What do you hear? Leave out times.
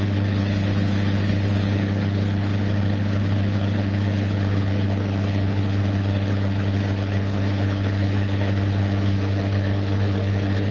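Polaris RZR side-by-side engine held at a steady pitch under load while all four tyres spin on a rock in a burnout.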